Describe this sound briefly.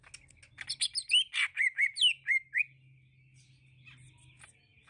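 Male green leafbird (cucak ijo) singing.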